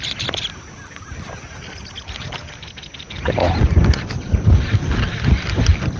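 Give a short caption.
Fishing from a boat: a fishing reel ticks quickly as a surface lure is retrieved.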